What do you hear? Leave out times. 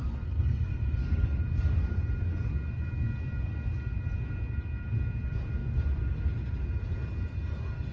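Union Pacific double-stack intermodal freight train passing close by: a steady low rumble of container-laden well cars rolling over the rails, with a steady high-pitched tone over it.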